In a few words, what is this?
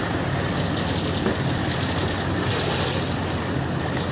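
motorboat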